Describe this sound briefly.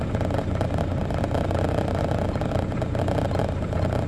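Detroit Diesel Series 60 diesel engine of a 2002 MCI D4000 coach bus, heard from the rear of the passenger cabin, running steadily.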